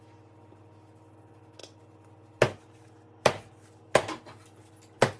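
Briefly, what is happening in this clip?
Neapolitan pizza dough being slapped and stretched by hand on a countertop.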